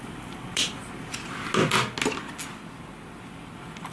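Small metal scissors snipping through a rotted orchid root base: a few sharp clicks, one about a second in and a louder pair shortly after.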